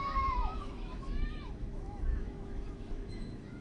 Parc de la Villette, Avenue Jean Jaurès, Paris, France - Parc de la Villette 1
recorded w/ Zoom H4n
2 August 2014